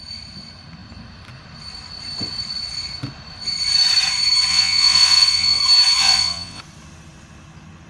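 Swedish-built HŽPP 7122 series diesel railcar braking to a stop, with a high-pitched brake squeal. The squeal builds, is loudest for about three seconds from about three and a half seconds in, and cuts off suddenly as the railcar halts. After that, its diesel engine idles with a low steady hum.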